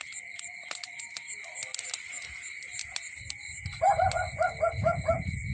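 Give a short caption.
Wood campfire crackling with sharp, irregular pops, over the steady high chirring of crickets.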